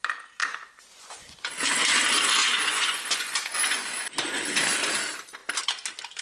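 Steel motorcycle scissor lift dragged across a concrete floor: a long scrape of about three and a half seconds, with metal clicks and clanks before it and as it is set under the bike.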